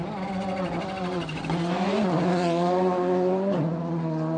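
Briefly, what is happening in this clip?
Volkswagen Polo GTI R5 rally car's turbocharged four-cylinder engine under hard throttle as the car comes up and passes close by on a wet road.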